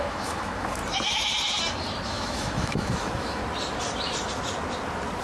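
A goat bleats once, a short quavering call about a second in. A single sharp knock follows about two and a half seconds in.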